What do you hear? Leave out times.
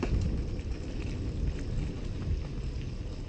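Wind buffeting the microphone of a camera riding on a mountain bike, over the low rumble of the tyres on a dirt road.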